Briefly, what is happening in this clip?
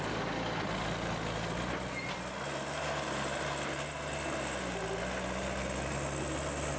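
Manitou telehandler's diesel engine working under load, its pitch rising and falling as the driver revs up and eases off.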